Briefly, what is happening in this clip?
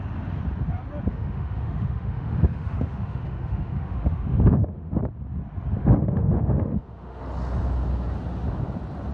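Wind buffeting the microphone of a moving vehicle over the steady noise of road traffic, mostly motorcycles and cars.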